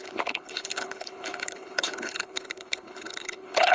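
Light clicks and scrapes from handling a hard drive, then near the end a short, loud scratchy rub as a fingertip goes over the drive's paper label.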